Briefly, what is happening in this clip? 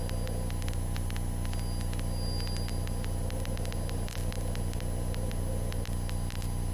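Steady low drone in the cabin of a 1978 Cessna 152 in flight, with scattered faint crackling clicks of static.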